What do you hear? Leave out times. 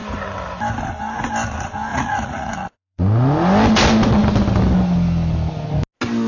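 Vauxhall Corsa VXRs with loud modified exhausts revved hard, in several short clips cut together.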